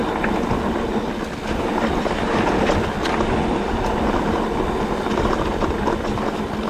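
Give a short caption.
Enduro e-mountain bike being ridden over rough ground: a continuous rattling clatter of tyres, chain and frame over a steady low hum.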